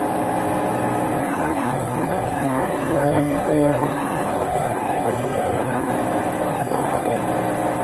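Hardinge AHC chucking lathe running, its spindle turning the workpiece under a stream of coolant: a steady mechanical hum made of several constant tones.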